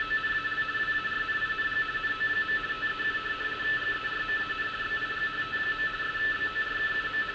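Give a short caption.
Radioteletype (RTTY) signal from a shortwave receiver: a steady two-tone warble, the two tones close together in pitch, over a bed of band hiss. This is a German coastal navigation-warning broadcast being received and decoded as text.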